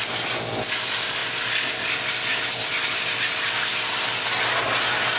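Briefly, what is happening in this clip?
Compressed air hissing steadily from an air-hose blow nozzle as it blows dust out of a refrigerator's condenser coil.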